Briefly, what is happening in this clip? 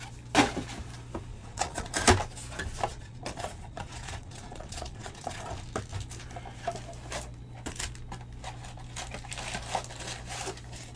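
A cardboard trading-card box and its card packs being handled and opened by hand.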